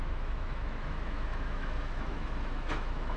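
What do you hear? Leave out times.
Lorry's diesel engine and cab noise heard from inside the cab, a steady low rumble as the truck creeps along in crawler gear.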